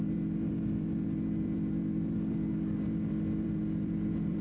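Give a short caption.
Cabin noise inside a Boeing 767-300 climbing after takeoff: the steady drone of its General Electric CF6 turbofan engines and rushing air.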